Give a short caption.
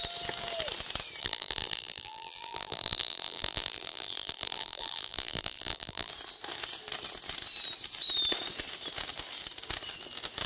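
A mass of small 'baby' rockets firing in rapid succession from one ground pack: a dense, continuous crackle of pops with many short, high whistles overlapping throughout.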